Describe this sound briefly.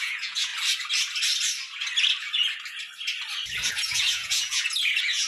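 A flock of budgerigars chattering, a dense, continuous warble of many overlapping chirps and squawks.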